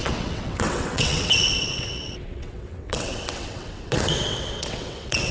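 Footbag being kicked and stalled on shoes: a series of irregular sharp taps, some in quick succession, over steady room hum. A steady high tone lingers after some of the taps.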